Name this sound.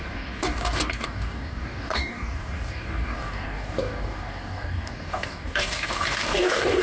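pouring water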